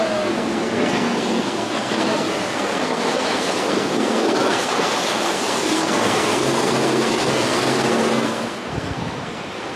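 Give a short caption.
Rough ocean surf and breaking waves with wind buffeting the microphone.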